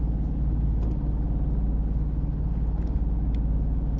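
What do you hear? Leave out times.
Fishing boat's engine running steadily with a low, even hum that does not change.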